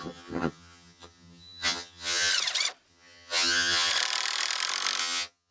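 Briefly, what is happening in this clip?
Cordless drill running on a screw in the wooden corner of a raised garden bed. A short burst of the motor comes first.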